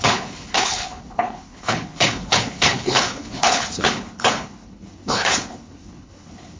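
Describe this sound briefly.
Kitchen knife chopping down onto a plastic cutting board.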